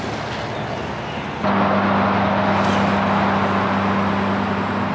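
Open-air hiss, then about a third of the way in a louder, steady engine hum sets in and holds one low pitch.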